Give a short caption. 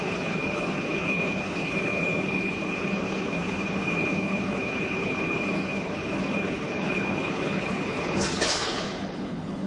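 Loud, steady rumble and hum of hydroelectric powerhouse machinery at the turbine's wicket-gate servomotor, as the speed governor opens the wicket gates.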